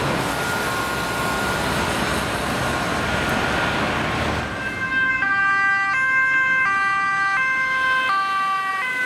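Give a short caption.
Ambulance's two-tone siren alternating between a high and a low pitch.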